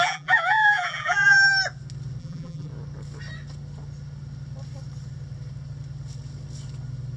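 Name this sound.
rooster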